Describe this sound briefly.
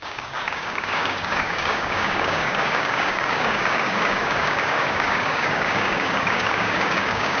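Audience applauding.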